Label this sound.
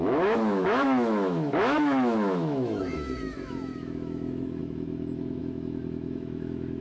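motorcycle exhaust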